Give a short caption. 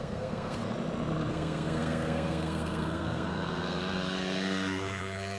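Small 50cc moped engines running under way, heard from the rider's own machine. The engine pitch climbs and falls again and again as the throttle opens and closes and the gears change, with wind on the microphone.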